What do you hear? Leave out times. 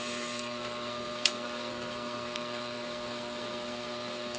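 Steady electrical mains hum, with a few small clicks and several stretches of scratchy rubbing noise from hands working on the laptop as its battery is being removed.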